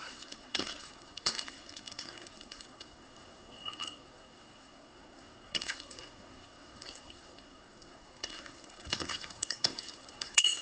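Wet raw lamb pieces being handled and turned by hand on a plate while they are salted: scattered short wet squelches, taps and drips, with a cluster near the end.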